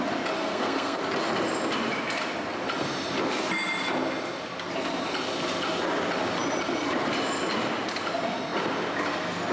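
Metalworking din on a cookware press floor: a steady machinery noise packed with rapid, irregular clanks and knocks of metal, and now and then a brief metallic ring.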